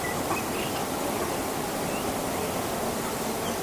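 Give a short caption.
Summer nature ambience.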